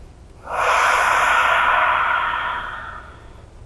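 One soft, long breath, about two seconds, tapering off toward its end; otherwise near silence.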